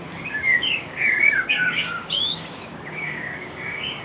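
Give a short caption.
A songbird singing.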